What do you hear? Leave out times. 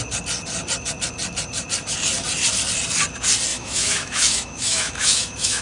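Wet, crumpled aluminium foil scrubbed rapidly back and forth on a chrome headlight bucket, a fast, steady run of scraping strokes that takes the surface rust off the chrome.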